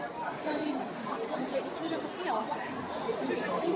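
Crowd of visitors chattering, many indistinct voices overlapping at once.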